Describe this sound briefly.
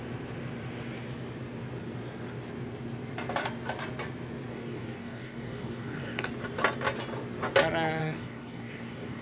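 Split air conditioner's outdoor unit running with a steady low hum from its compressor and fan.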